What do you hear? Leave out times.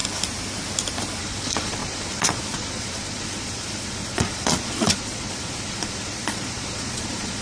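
Picture frame with a hardboard back being handled on a desk: a handful of scattered sharp clicks and light knocks.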